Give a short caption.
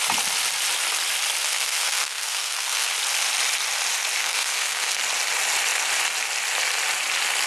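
Fish steaks coated in red masala sizzling steadily as they shallow-fry in oil on a large flat pan.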